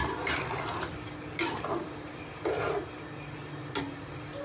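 Slotted metal spoon stirring a soupy dish in an aluminium pot, knocking and scraping against the pot's side about once a second, five times in all.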